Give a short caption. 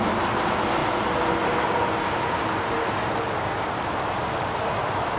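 Steady highway traffic noise from passing cars and trucks.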